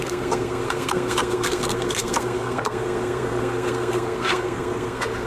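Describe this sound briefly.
Steady hum with a few constant tones from a portable cooktop heating a pot of boiling water. Scattered sharp clicks of a knife slicing vegetables against the countertop come in small clusters.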